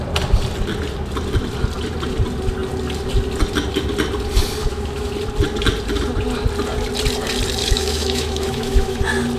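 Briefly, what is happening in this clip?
Wood fire crackling in a fireplace, with irregular small pops and snaps, over a low, steady droning tone.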